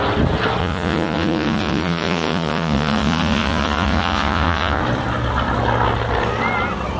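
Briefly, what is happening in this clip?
Vought F4U Corsair's Pratt & Whitney R-2800 radial engine running as the plane flies past in a display pass.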